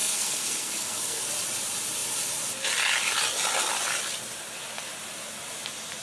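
Steady hissing of steam and smoke venting off water-soaked, smouldering barn debris, swelling into a louder rush for about a second and a half in the middle, with a few faint ticks later.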